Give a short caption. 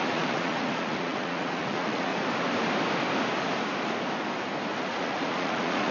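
Ocean surf breaking on a sandy beach.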